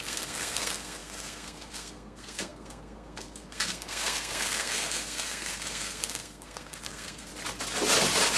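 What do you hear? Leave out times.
Kitchen handling noises.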